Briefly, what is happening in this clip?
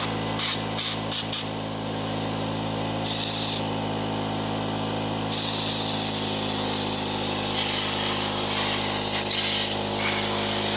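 Compressed air blasting from a blow gun on an air hose, blowing dust out of a tube television chassis.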